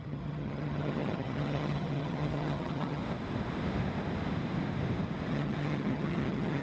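Pacific Ocean surf breaking and foaming over a rocky shore: a continuous rush of water, steady in loudness.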